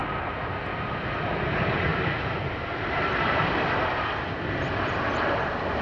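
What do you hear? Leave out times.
British Airways Airbus A380's four Rolls-Royce Trent 900 turbofans on final approach, landing gear down.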